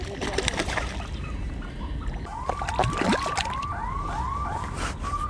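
A small sea bass splashing at the water's surface as it is brought to the net. From about halfway in, a distant siren yelps in quick rising whoops, about three a second.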